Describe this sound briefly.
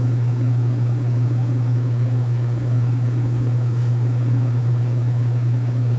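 Steady low hum over quiet room noise.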